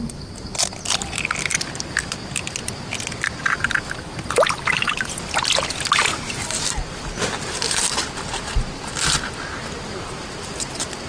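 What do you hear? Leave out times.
Goose eggs being cracked open and emptied into a hollowed gourd.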